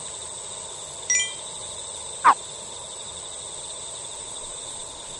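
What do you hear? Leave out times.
Evening outdoor ambience: a steady high-pitched insect chorus, with a few short sharp chirps over it.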